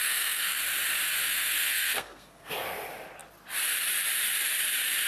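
Two long draws on a sub-ohm vape, a Blaze Boro tank on a Blaze AIO fired at 40 watts to bed in a new 0.3 ohm coil. Each draw is a steady airy hiss of air and vapour pulled through the airflow and the firing coil, about two seconds long, and the second starts about three and a half seconds in. Between the draws comes a softer, fading breath of exhaled vapour.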